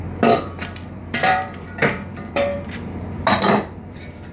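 Metal muffler parts knocking together: a handful of sharp, ringing metallic clanks about a second apart, as the end cap is handled and fitted against the stainless muffler tube.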